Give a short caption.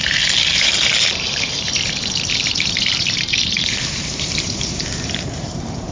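Hot oil sizzling in an iron wok over a wood fire as chopped aromatics fry.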